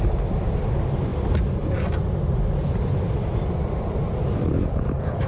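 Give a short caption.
Bass boat under way with its Mercury four-stroke Pro XS outboard running steadily, heavy wind buffeting the microphone over a low rumble.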